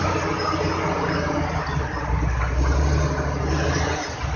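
Diesel engine of a heavily loaded log truck labouring at low speed through deep mud, a low steady drone that swells about halfway through, dips briefly and rises again near the end.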